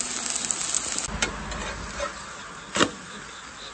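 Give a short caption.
Squash pancake (hobak-jeon) batter sizzling in hot oil in a frying pan.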